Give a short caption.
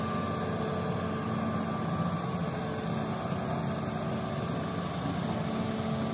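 Hitachi hydraulic crawler excavator's diesel engine running steadily as it digs and swings sand, with a whining tone that rises and falls slightly in pitch as the machine works.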